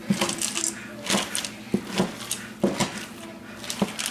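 Plastic utensil stirring raw ground beef, rice and dry kibble in a stainless steel bowl: irregular clicks and scrapes against the bowl, about two a second.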